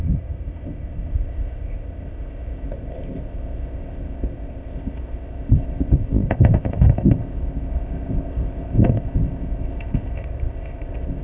Utena, Lithuania, abandoned house
contact mics on the roof of abandoned house
11 April 2018